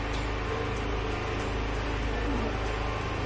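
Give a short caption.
Steady low mechanical hum, even in level throughout, with faint regular high ticks.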